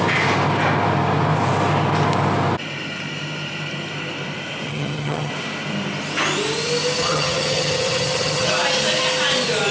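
Steady low machinery hum in the engine room of the SS Great Britain's reconstructed engine, cutting off abruptly about a third of the way in to a quieter background. About six seconds in, a machine whine rises in pitch and then holds steady.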